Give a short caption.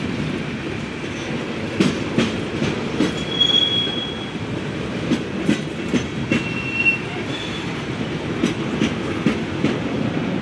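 CSX freight train's hopper cars rolling past at trackside, with a steady rumble and the clickety-clack of wheels over rail joints.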